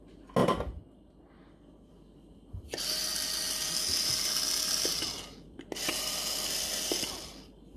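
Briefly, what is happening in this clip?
Plastic bubble wrap rustling.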